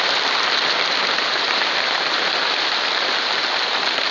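A heavy hail shower falling steadily, the hailstones pattering densely on the polytunnel's plastic cover.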